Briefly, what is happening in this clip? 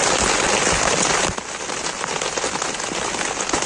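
Heavy rain beating on the fly of a Coleman tent, heard from inside: a dense, steady hiss of countless drops.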